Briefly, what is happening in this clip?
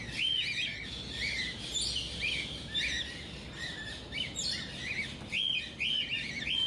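A flock of cockatiels chirping: short high calls that rise and fall, often in quick runs of two or three, over a fainter continuous chatter.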